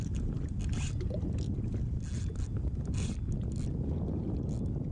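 Wind rumbling on the microphone over water lapping and splashing against a kayak, with short hissy splashes coming and going about once a second.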